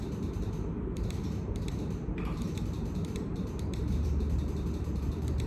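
Colouring pencil scratching on paper in quick, short shading strokes that come as many small ticks, over a steady low rumble.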